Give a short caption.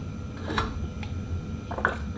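Scattered light clicks and taps as a plastic bottle of methylated spirit is uncapped and squeezed over a metal cooker cup.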